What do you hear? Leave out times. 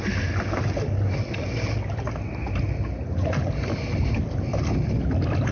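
Wind rumbling on the microphone with choppy water lapping against the hull of a small open rowing boat, and a few light knocks from gear in the boat.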